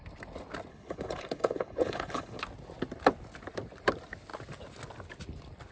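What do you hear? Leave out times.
Irregular knocks and taps on a small boat.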